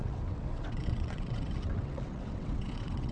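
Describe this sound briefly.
Steady wind rumble on the microphone with road noise from a moving bicycle, and a few light clicks.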